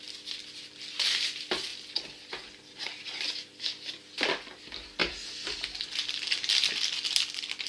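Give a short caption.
Clear plastic packaging bag crinkling and a cardboard box and plastic parts being handled, with many light clicks and taps.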